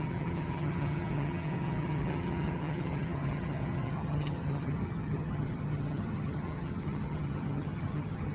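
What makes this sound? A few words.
machine hum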